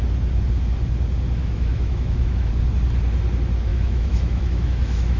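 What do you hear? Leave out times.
Steady low background rumble with a few faint, brief hisses.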